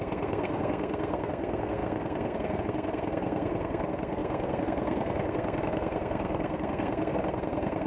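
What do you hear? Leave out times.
Racing kart engine idling steadily at a constant speed, with no revving.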